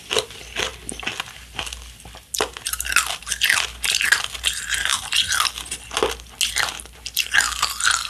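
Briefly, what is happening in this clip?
Nerds Rope candy being bitten and chewed: a dense, irregular run of crisp crunches and crackles as the tiny hard Nerds candies coating the rope break between the teeth over its chewy gummy core.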